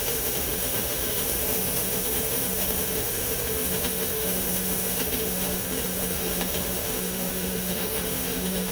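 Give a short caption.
Metal lathe running steadily while a boring bar cuts the bolt-nose recess into the breech end of a threaded Remington 700 barrel tenon.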